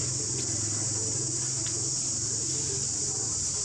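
Insects droning steadily at a high pitch, with a low engine hum underneath that fades out about three seconds in.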